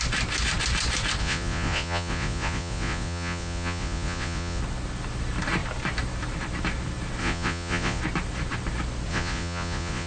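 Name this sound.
balance control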